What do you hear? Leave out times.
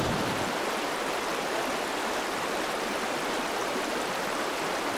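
Small mountain headwater stream rushing over a low cascade into a pool.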